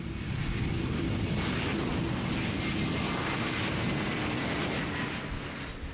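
Jet airliner engines heard as a rushing noise with a faint high whine. It swells about half a second in and fades near the end.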